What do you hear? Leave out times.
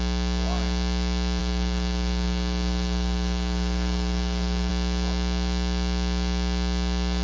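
Loud, steady 60 Hz mains hum with a ladder of overtones: a ground-loop hum that got into the camera's recording because the camera was powered from its AC adapter.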